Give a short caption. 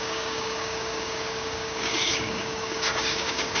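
Electric dog-grooming machine running steadily: a motor hum on one steady note over a hiss, with louder noisy stretches as it works through the Pomeranian's coat.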